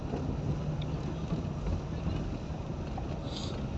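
Steady low rumble of a van's engine and cabin noise, heard from inside the passenger compartment.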